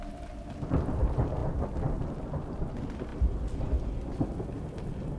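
A deep, low rumble swells up about half a second in and goes on, with a steady hiss above it.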